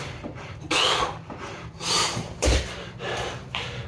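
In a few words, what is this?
heavy breathing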